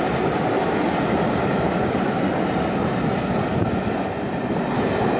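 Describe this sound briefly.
A passenger train passing at speed through a station.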